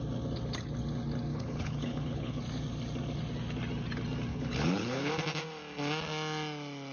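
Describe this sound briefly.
Portable fire pump's engine running hard at high revs.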